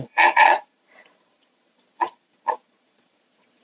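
A woman's short non-word vocal sounds right at the start, then quiet, with two faint short clicks about half a second apart a little over two seconds in.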